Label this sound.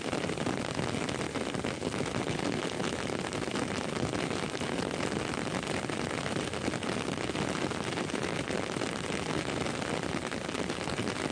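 rain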